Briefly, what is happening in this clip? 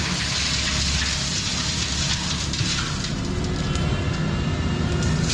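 Kubota SVL95-2S compact track loader's diesel engine running steadily under load while a GyroTrac 500HF forestry mulching head shreds brush and wood, with a dense hiss and many short crackles of chips and debris.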